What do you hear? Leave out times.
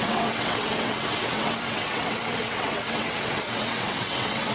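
Drum roaster running: a loud, steady rushing noise of the rotating drum churning its load of kernels.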